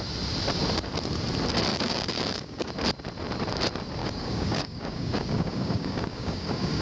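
Wind buffeting the microphone of a camera mounted on a moving motorcycle, over the low running noise of the bike's engine. The buffeting dips briefly about two and a half seconds in.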